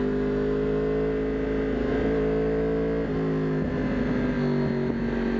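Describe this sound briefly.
A 2009 Yamaha R1 crossplane inline-four with a custom carbon exhaust, running while the bike cruises at a steady speed.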